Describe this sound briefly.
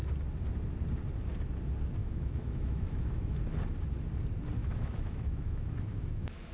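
Jet airliner cabin noise at a window seat beside the wing-mounted engine as the plane rolls along the ground: a loud, steady, deep rumble.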